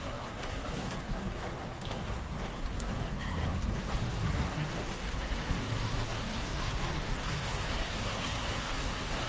La Salud, Barcelona, Barcelona, España - Afternoon rain
Afternoon rain recorded from my bedrrom window.
22 September 2014, 17:00